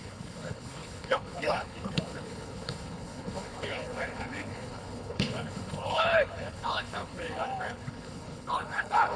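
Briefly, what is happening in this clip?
Soccer ball being kicked: a few sharp thuds.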